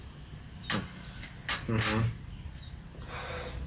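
Beer being sipped and swallowed, from a glass and straight from the bottle. A few short clicks of lips and glass come first, then one short throaty gulp about two seconds in, the loudest sound.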